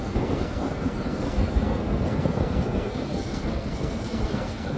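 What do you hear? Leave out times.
Outboard motors on center-console boats running at speed, with water rushing and splashing against the hulls as they push through choppy waves.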